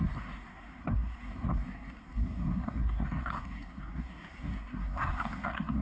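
Water splashing and rushing around a sea kayak's bow as a paddler strokes through small breaking surf, with low buffeting on the microphone close to the water. A single sharp knock comes about a second in.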